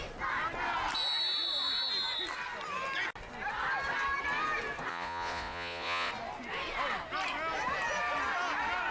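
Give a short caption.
Many voices of spectators and sidelines at a youth football game yelling and cheering through a play, with short whistle blasts.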